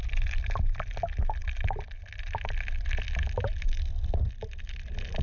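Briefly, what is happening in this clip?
Water sloshing and gurgling around a camera held underwater, heard through its waterproof housing: a muffled low rumble with many small clicks and knocks.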